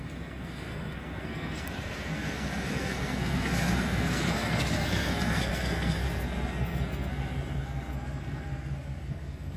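Diesel shunting locomotive passing at low speed, its engine running with a low hum that grows louder as it draws level about three and a half to five and a half seconds in, then fades as it moves away.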